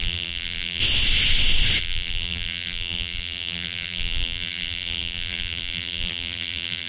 Forest at Night Ambience
A Tascam DR-40X was used. Enjoy!